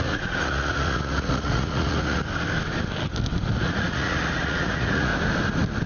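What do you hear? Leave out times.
Honda CG 150 Fan single-cylinder motorcycle idling quietly.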